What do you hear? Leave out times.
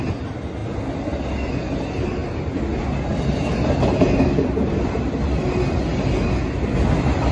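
Freight train of autorack car carriers passing close by: a continuous rumble and rattle of steel wheels rolling on the rails, swelling louder and easing off several times.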